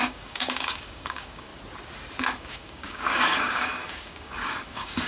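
Hands handling potting soil and a plastic item on a wooden potting bench: faint rustling and scraping, with a few light clicks and a longer scrape about two and a half seconds in.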